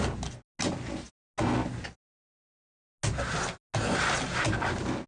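A stack of football trading cards being flipped through by hand, the cards sliding and rubbing against one another. It comes in several short spells of rustling, each about half a second to a second long, with dead silence between them.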